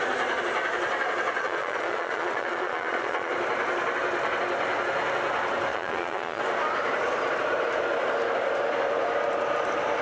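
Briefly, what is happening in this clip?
O scale model passenger train running past close by.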